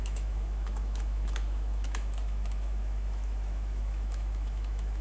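Typing on a computer keyboard: irregular, scattered keystrokes, over a steady low electrical hum.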